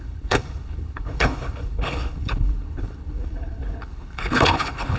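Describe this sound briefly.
Hand work on an electrical consumer unit: a run of sharp clicks, knocks and clatter as breaker parts, packaging and screws are handled.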